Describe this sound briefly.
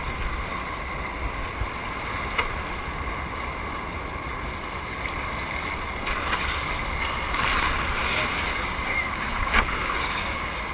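Steady rush of turbulent whitewater rapids around a kayak, with a few short knocks and splashes.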